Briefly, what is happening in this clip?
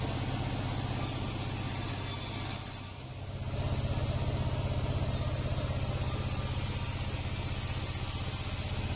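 Vertical band sawmill running steadily: motor and band blade hum with a hiss of sawing as waru (sea hibiscus) wood is fed through.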